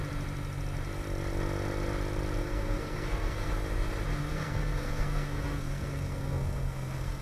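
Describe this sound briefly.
Motorcycle engine running at road speed under a heavy, steady rush of wind.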